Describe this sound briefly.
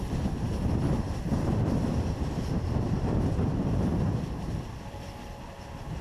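Passenger train running on the rails, heard from outside the carriage: a steady rush of wind and wheel-on-rail rumble.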